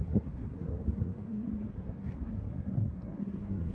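Air force plane droning overhead as a steady low hum, with wind buffeting the microphone in gusts, hardest right at the start.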